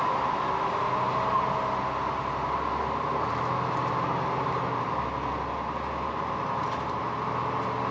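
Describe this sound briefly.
Orion V transit bus under way.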